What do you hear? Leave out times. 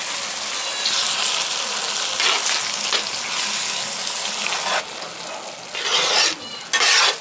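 Kadai paneer gravy in a large iron kadai, with a white creamy mixture just added, frying and being stirred with a slotted metal spatula.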